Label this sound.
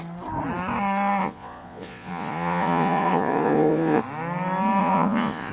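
cow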